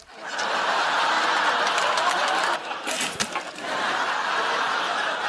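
Studio audience laughing, two swells of laughter with a short dip about three seconds in.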